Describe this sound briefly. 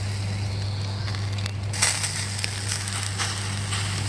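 Chicken and a sausage sizzling on a stainless steel grill over hot lump-wood charcoal, with small crackles.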